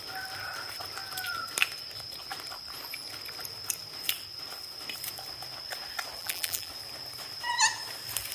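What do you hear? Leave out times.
Baby macaques biting and chewing pieces of raw gourd: faint scattered crunches and clicks.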